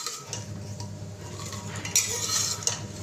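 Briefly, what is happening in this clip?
A steel ladle scrapes and clinks against the inside of a pressure cooker as cashews are stirred, with a few sharp scrapes standing out, over the sizzle of the nuts frying in hot ghee.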